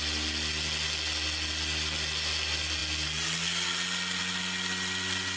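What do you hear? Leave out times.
Cordless polisher's electric motor running continuously as its foam pad works over car paint: a steady hum whose pitch shifts several times.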